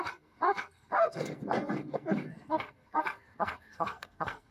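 American Bully dog barking repeatedly, about two barks a second.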